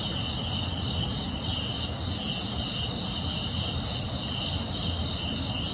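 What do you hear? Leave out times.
Crickets and other night insects chirping steadily.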